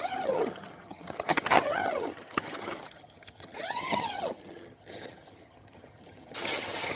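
Front door zip of a Slumit Gobi 3 tent being undone in three pulls about two seconds apart, each rising then falling in pitch, followed by a rustle near the end.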